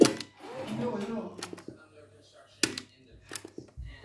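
Transport keys clicking on a Sony TCM-6DX cassette recorder: one sharp click just after the start, as the preceding sound cuts off, then faint mechanical sounds and two more clicks about three and three and a half seconds in.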